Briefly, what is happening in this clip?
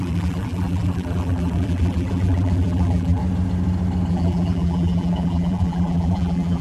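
1965 Pontiac GTO's big-block 428 V8 running at a steady idle.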